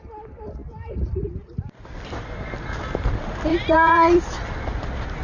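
Outdoor voices: faint distant voices at first, then louder steady outdoor noise comes in, and a high voice calls out once, held for about half a second, a little past the middle.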